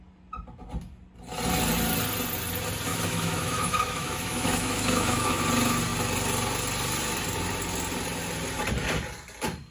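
Power drill running steadily for about eight seconds as it cuts the large lock hole through the metal school bus door, starting about one and a half seconds in and stopping just before the end.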